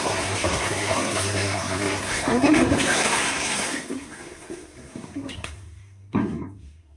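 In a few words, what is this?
toilet flush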